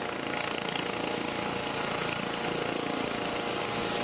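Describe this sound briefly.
Eurocopter EC155B helicopter's twin turboshaft engines running on the ground with the helicopter parked after landing, a steady loud turbine whine.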